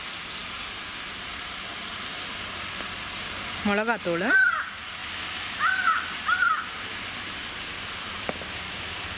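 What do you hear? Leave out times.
Masala paste with curry leaves sizzling steadily in oil in a wide aluminium pan.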